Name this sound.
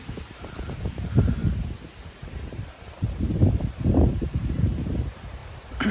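breathing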